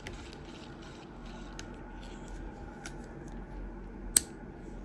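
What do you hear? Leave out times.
Shimano Twin Power 4000 FS spinning reel being handled and worked by hand: a faint, fine mechanical ticking and scraping, with about five sharp clicks scattered through it.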